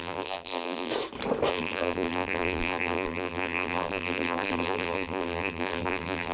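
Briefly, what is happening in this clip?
Close-miked biting and chewing of a crispy glazed fried chicken drumstick, its crust crackling in many small crunches.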